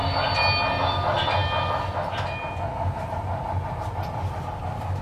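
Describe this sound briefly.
Sound-equipped HO-scale Broadway Limited Texas & Pacific 2-10-4 steam locomotive running on a model railroad.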